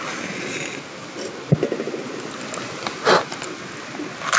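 A small camp stove being lit: a click and a sharp knock of handling, then two short whooshes as the flame catches.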